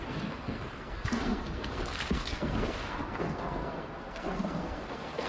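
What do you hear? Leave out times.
Water splashing and lapping around a sea kayak in irregular bursts, with wind buffeting the microphone.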